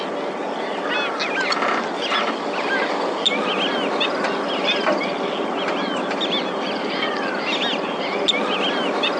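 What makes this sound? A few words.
birds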